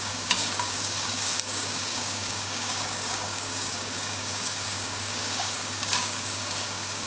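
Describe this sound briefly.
Pork slices and sliced onion sizzling steadily in a nonstick frying pan while being stir-fried, with cooking chopsticks clicking and tapping against the pan at irregular intervals.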